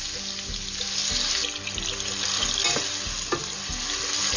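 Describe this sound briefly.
Sliced onions sizzling in hot oil in a nonstick pot, freshly added and being sautéed, with a steady hiss. A wooden spatula stirs them, giving a few sharp scrapes and knocks against the pot.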